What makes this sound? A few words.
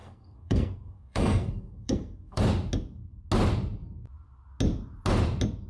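torch, hammer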